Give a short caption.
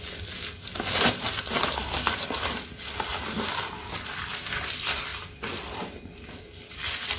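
Plastic wrap crinkling and rustling as hands roll and wrap a soft log of sausage mixture in it, with a few sharper crackles.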